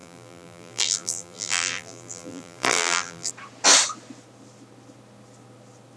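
Short, sharp puffs of breath close to the microphone: the loudest about two and a half seconds in and another about a second later, with a few small clicks just before them.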